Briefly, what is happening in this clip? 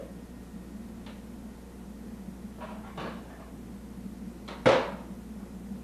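Plastic toy dishes and toy-kitchen parts knocking and clattering as they are handled and set down: several sharp knocks.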